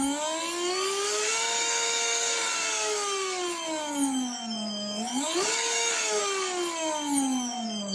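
Joysway US-1 RC boat's water-cooled brushless motor spinning its drive out of the water, whining as it is throttled up, held, eased down, throttled up and held again, then spinning down near the end. The owner hears a slight knocking ('picado') in its sound.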